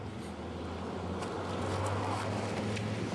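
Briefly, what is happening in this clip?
A car passing on the street.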